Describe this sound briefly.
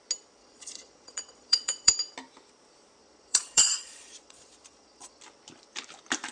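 Metal spoon clinking and scraping against a food processor bowl and the neck of a whipped cream dispenser while raspberry ice cream mixture is spooned in.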